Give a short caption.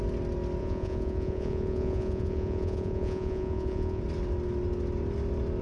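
Airbus A380 jet engines at takeoff power heard from inside the cabin during the takeoff roll: a loud, steady rumble with several held engine tones.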